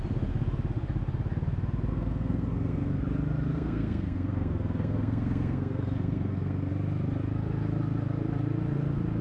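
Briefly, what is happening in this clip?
Yamaha XSR155's single-cylinder engine running under way.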